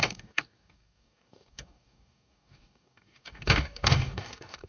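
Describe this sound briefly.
Plastic clicks, knocks and rattles of a car radio head unit being handled out of the dashboard and its wiring connectors unclipped.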